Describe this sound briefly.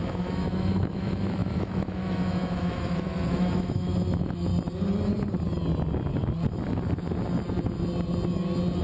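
DJI Phantom quadcopter's motors and propellers buzzing as it hovers, heard up close from a camera mounted on the drone. The steady pitch shifts up briefly a few times.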